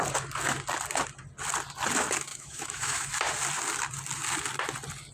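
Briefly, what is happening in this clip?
Knocks and clatter on a corrugated metal roof as kamansi (breadnut) fruits are gathered off it.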